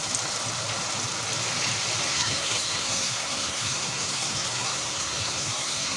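Chopped onions and minced meat sizzling in hot vegetable oil in a frying pan, a steady even hiss as the raw meat is spooned in.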